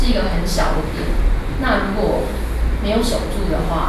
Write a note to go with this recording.
Forum, Share hiking eastern Taiwan environmental changes and problems, Sony PCM D50 + Soundman OKM II